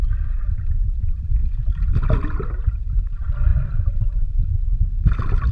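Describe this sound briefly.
Water heard from a submerged camera: a steady, muffled low rumble of water moving against the camera.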